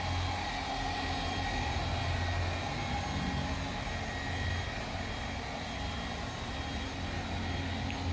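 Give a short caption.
Electric machine polisher running steadily as its foam pad buffs a car's painted door panel, a continuous motor whine whose pitch wavers as it is worked.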